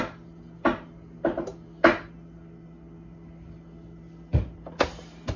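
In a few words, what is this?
vacuum sealer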